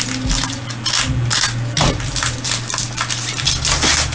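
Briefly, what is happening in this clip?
Foil wrapper of a Topps Chrome baseball card pack being torn open and crinkled by gloved hands.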